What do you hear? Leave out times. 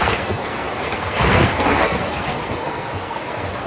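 A large heavy fabric tarp being lifted, swung and shaken open, giving a few whooshing swishes.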